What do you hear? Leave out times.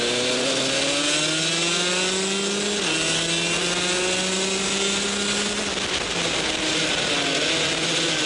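Rotax DD2 kart's 125 cc two-stroke engine racing, heard from on board.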